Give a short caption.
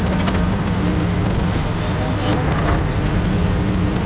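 Steady low rumble of heavy construction machinery engines, with scattered knocks and clanks.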